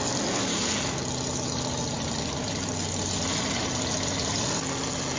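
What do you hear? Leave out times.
V8 engines of two classic Plymouth drag cars revving, launching and accelerating down a drag strip. The engine pitch climbs and drops repeatedly through the gear changes.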